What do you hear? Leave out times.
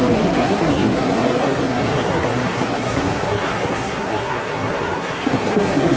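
Surf washing onto a sandy beach, mixed with wind rumbling on the microphone.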